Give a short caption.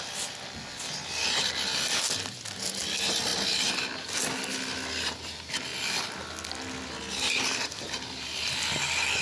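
MN99S remote-control crawler driving over rough dirt: its small electric motor and gears whir in spurts, while the tyres crunch and crackle over twigs, leaves and soil with many sharp clicks.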